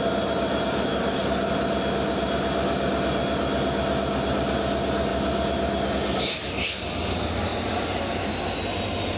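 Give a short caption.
WDP4D diesel-electric locomotive (EMD 710 two-stroke engine) pulling away under power at close range.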